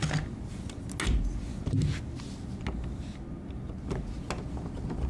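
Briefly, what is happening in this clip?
Scattered handling clicks and taps.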